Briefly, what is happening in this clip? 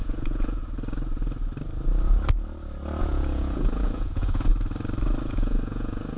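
Dirt bike engine running on a rough dirt trail.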